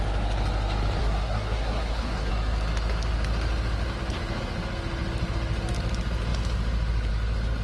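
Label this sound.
truck engine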